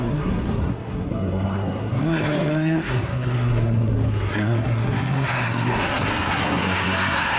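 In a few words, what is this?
drifting car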